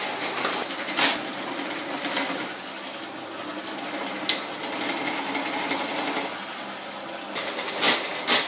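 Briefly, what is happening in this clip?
Electric drain-cleaning machine running with its cable turning inside a blocked toilet's floor drain pipe. Sharp clicks and knocks come throughout.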